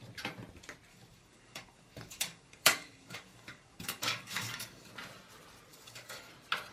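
Hands handling a desktop PC's front-panel power switch and its cable against the sheet-metal case: scattered light clicks and rattles, the sharpest about two and a half seconds in.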